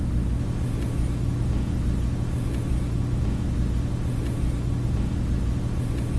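Steady low hum, with a faint short high chirp repeating about every second and a half.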